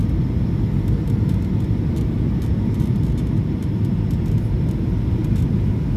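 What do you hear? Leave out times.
Steady cabin rumble of a Boeing 737-800 on approach with flaps extended, heard from a window seat over the wing, with a faint steady whine above it.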